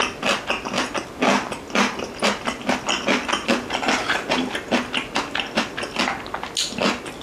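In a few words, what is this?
chewing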